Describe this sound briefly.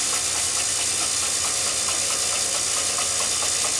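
W & J Barnes camelback drill press running steadily on its retrofitted electric motor and belt drive, with a steady high hiss and hum.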